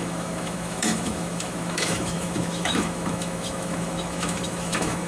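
Scattered small clicks and taps of a screwdriver against metal chassis parts and a circuit board during reassembly of a stereo receiver, the sharpest about a second in and several quick ones near the end, over a steady low hum.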